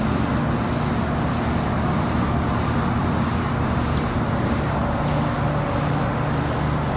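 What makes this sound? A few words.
cat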